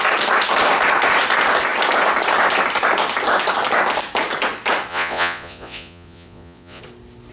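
Small audience applauding, a dense patter of many hands clapping that dies away about four and a half to five and a half seconds in. After that the room goes quiet apart from a faint steady hum.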